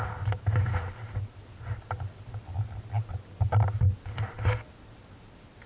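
Honda XR250 dirt bike jolting slowly over rough, grassy ground, heard as muffled, irregular low thumps and rumbling with scattered knocks. The sound stops abruptly about four and a half seconds in.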